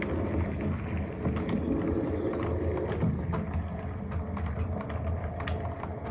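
OO gauge model train running along the track, a steady low hum with scattered light clicks, fading as it draws away.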